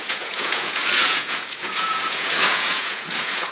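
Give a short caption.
Gift wrapping paper being torn and crumpled off a large box, an uneven crackling rustle that swells and falls.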